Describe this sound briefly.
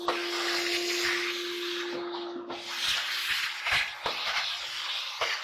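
Shop vacuum running with a steady whine, its brush nozzle sucking lint and dust off a dryer's sheet-metal top and plastic blower housing. The rush of air grows louder and shifts as the nozzle rubs along and lifts off the panels, with a few sharp knocks of the nozzle against them.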